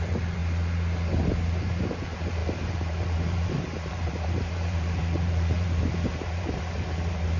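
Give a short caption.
Motorboat engine running steadily under way, a low even drone, with gusts of wind buffeting the microphone.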